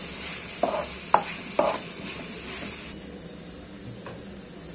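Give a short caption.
Dried prawns and masala sizzling as they fry in a wide aluminium kadai. They are stirred, with the utensil scraping and clicking against the metal pan.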